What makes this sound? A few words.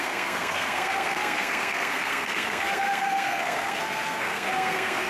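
applause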